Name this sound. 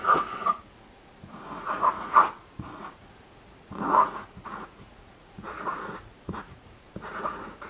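marker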